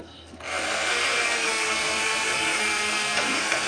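Cordless drill starting up less than a second in and running steadily, driving a screw, on a nearly dead battery.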